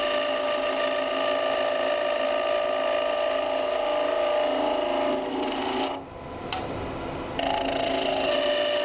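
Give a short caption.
Wood lathe running while a skew chisel cuts a spinning wooden spindle: a steady, loud whirring hiss of the cut in long passes, broken by short pauses between passes.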